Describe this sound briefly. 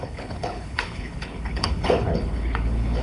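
Wrench clicks and small metal knocks as the primary-case drain bolt of a Harley-Davidson Sportster is worked loose, over a faint trickle of engine oil draining into a pan.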